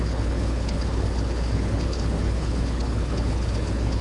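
Steady low hum with a few faint soft ticks as a small plastic spoon spreads clay mask onto the face.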